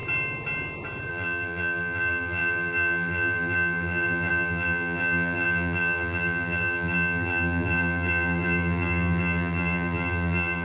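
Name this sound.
crossing bell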